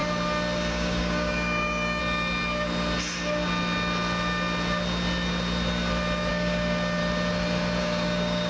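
Thermwood M-90 five-axis CNC router running, its spindle giving a steady whine of several tones over the rushing noise of the bit cutting MDF. A brief hiss about two and a half seconds in.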